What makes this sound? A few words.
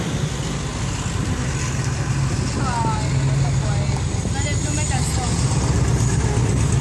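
motorcycle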